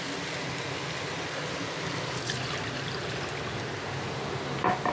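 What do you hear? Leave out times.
Chopped vegetables sizzling as they fry in a pressure cooker pot, stirred with a spoon that clicks and scrapes against the pot now and then.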